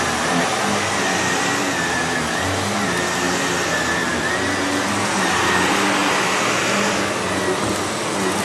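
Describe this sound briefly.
Shark upright vacuum cleaner running steadily as it is pushed over a rug, its high motor whine wavering with the strokes. There are a few short knocks.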